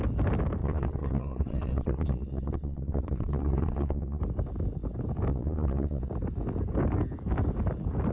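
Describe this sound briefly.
Wind buffeting the microphone: a loud, continuous, gusting rumble.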